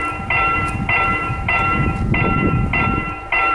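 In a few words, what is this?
crossing bell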